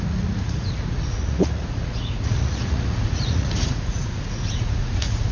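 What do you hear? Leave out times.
Small birds chirping faintly at a street-side feeding spot, over a steady low rumble, with a few sharp clicks.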